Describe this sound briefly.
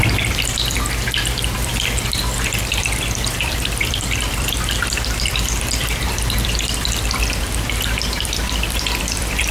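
Water trickling and dripping steadily in a small garden statue fountain, the Sunnydaze Relaxed Buddha fountain with its submersible pump, with a steady low hum underneath.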